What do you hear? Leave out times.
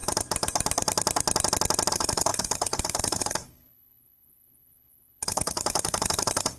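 A loud, rapid mechanical rattle of fast repeated clicks in two bursts.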